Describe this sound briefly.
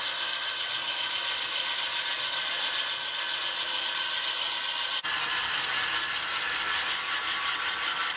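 HO scale model diesel train running on the layout track: a steady mechanical whir and rail rubbing with faint whining tones.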